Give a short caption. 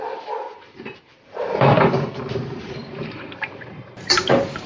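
Hands handling cleaned fish pieces in a plastic dish of water.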